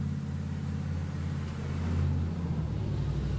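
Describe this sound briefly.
Honey bees buzzing around an open hive.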